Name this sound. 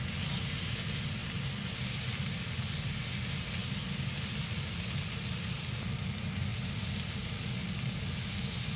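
frying bacon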